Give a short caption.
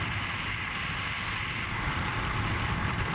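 Jump plane's engine drone heard inside the cabin at the open door.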